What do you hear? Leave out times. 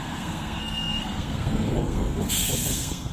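Heavy diesel engines rumbling steadily under load as a tractor tows a large truck on a chain.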